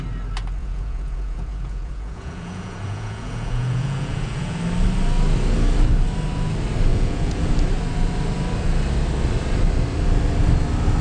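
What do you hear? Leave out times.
A 2005 Ford F-350's 6.0 L Power Stroke turbo diesel V8 heard from inside the cab while driving.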